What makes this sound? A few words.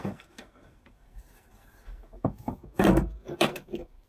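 air blow gun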